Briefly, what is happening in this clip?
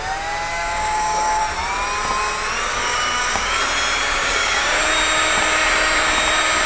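Cordless drill turning a mixing whisk through smoothing paste and water in a plastic tub. The motor whine starts at once and climbs in pitch in a few steps as the trigger is squeezed further.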